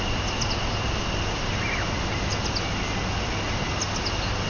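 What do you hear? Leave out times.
Steady rush of falling water with forest ambience.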